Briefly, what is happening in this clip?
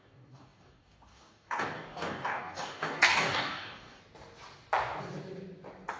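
Table tennis ball clicking back and forth on the table and on a paddle faced with Yinhe Moon Speed 53 tensor rubber, in quick rallies broken by short pauses.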